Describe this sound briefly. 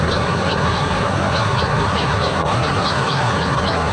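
Baby chicks peeping.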